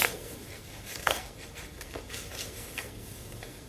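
Scissors snipping through black construction paper: a few short, faint cuts about a second apart, the first the loudest.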